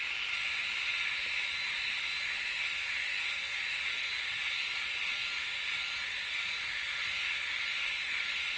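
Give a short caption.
Flawless Legs electric hair remover running steadily against the skin of a leg: a continuous high hiss with a faint steady whine.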